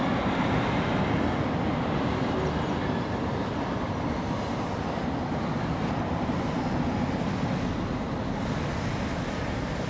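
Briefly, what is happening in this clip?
Freight train of heavy-duty flatcars carrying oversized loads rolling slowly across a steel bridge.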